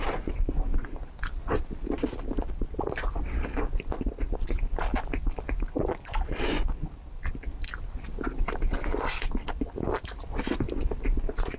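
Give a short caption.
Close-miked eating of soft whipped-cream cake: a dense, continuous run of short wet mouth smacks and chewing clicks.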